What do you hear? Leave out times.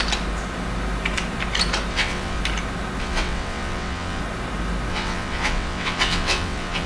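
Typing on a computer keyboard: irregular key clicks with short pauses, over a steady low hum.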